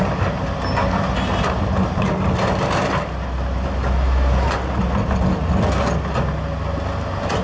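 Cat 320D excavator's diesel engine running under load while broken rock from its bucket clatters and knocks into the steel bed of a dump truck, in repeated sharp impacts. The engine drone deepens for a few seconds around the middle.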